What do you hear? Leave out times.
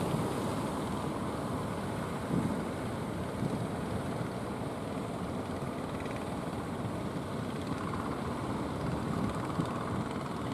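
Engines of motorised outrigger fishing boats running with a steady drone, mixed with the wash of waves and wind.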